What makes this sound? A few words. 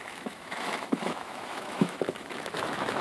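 plastic bag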